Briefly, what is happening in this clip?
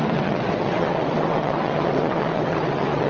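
AH-64D Apache attack helicopter in flight, a steady dense rush of rotor and turbine noise with a faint low hum underneath.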